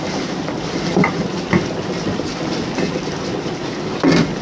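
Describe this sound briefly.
Hands patting and rubbing flour over rolled-out dough on a plastic cutting board: soft scattered taps.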